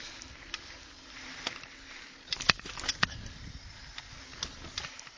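Mountain bike riding over a dirt trail: steady rumble of tyres on dirt, with scattered sharp knocks and rattles from the bike over bumps, the loudest three close together about halfway through.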